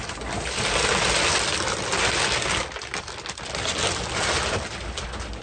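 Plastic packaging crinkling and rustling as a large cardboard box is handled and turned. The crinkling is loudest in the first half, then thins out to scattered crackles.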